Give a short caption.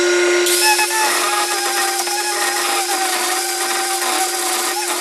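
Angle grinder with a wood carving disc grinding into a walnut slab: a steady motor whine under coarse rasping of the disc on the wood.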